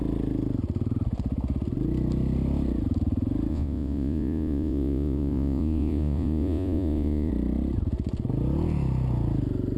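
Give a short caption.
Off-road motorcycle engine being ridden over rough ground.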